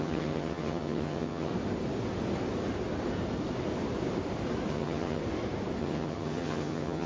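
Long escalator running while it is ridden: a steady, even rumble from the moving steps and drive.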